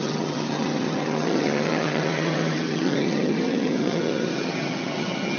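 Racing mopeds' small engines running hard as they lap the track, one climbing in pitch and then dropping sharply about two and a half seconds in, with a higher-pitched whine joining near the end.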